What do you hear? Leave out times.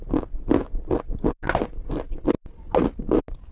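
Biting and chewing crunchy white dessert pieces.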